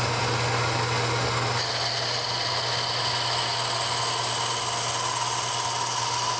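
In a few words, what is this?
metal lathe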